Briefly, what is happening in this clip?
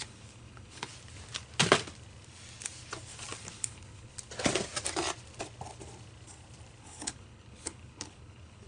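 Plastic mailer bag and packaging crinkling and rustling in irregular bursts as it is handled and torn open.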